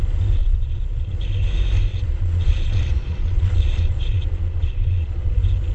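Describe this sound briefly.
Car driving steadily along an open road: a continuous deep rumble of road, wind and engine noise, heard from a camera mounted low on the outside front of the car, with a fluttering hiss over it.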